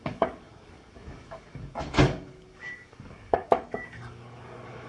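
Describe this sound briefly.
Kitchen handling sounds: several sharp knocks and clunks of utensils and containers set down and handled on a countertop and cutting board.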